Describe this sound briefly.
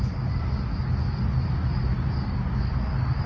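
Outdoor ambience: insects chirping in a steady, evenly repeating pulse over a low rumble.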